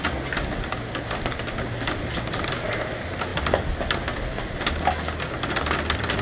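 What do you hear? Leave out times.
Rain pattering, with many irregular drops ticking on the camera housing, and gusts of wind rumbling on the microphone.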